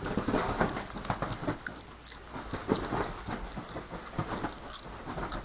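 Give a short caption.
A tortoiseshell cat scrambling and pouncing on a blanket.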